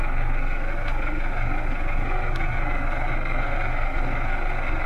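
Toyota Land Cruiser KDJ125's 3.0-litre four-cylinder turbodiesel idling steadily with the vehicle standing still.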